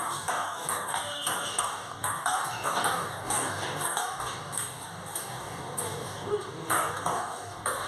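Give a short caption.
Table tennis rally.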